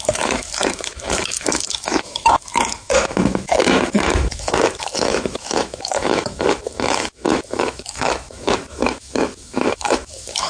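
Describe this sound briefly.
Close-miked chewing of sawn chalk in wet clay paste.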